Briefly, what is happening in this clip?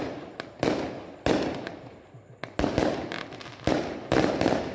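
Aerial fireworks going off in quick, irregular succession: about a dozen sharp bangs, each dying away in an echoing tail.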